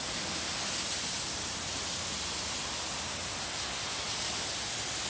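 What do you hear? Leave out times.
Steady rushing of fast brown floodwater pouring through a drainage channel: the storm drainage carrying heavy runoff at full flow.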